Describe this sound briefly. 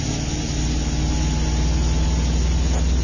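Motorboat engine running at speed, a loud steady drone, with wind on the microphone and water rushing past the hull.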